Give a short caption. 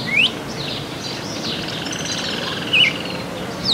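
Red-cowled cardinal singing.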